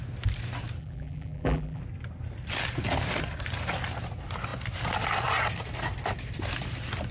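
Crumpled packing paper rustling and crinkling as an item is unwrapped, with a few sharp knocks of objects being handled and set down.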